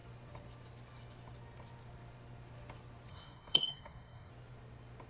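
Paintbrush rinsed in a glass of water, with one sharp ringing clink of the brush against the glass about two-thirds of the way in.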